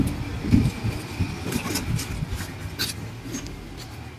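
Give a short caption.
Steady low rumble of street traffic, with a few short rustles and knocks as plastic shopping bags and sacks are handled in a motorcycle sidecar cart.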